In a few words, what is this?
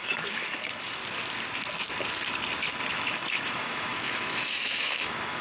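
core drill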